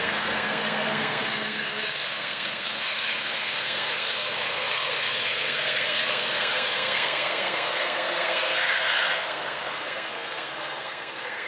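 MP40PH-3C diesel locomotive's EMD 16-710 prime mover working under power as it pushes a passenger train away, with wheels running on the rails. The sound stays loud, then drops off about nine seconds in as the locomotive recedes.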